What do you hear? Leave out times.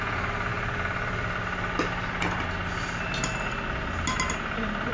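Kitchen knives clicking and tapping against a hard cutting surface while fruit is sliced.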